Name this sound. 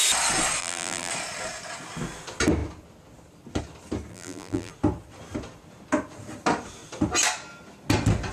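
circular saw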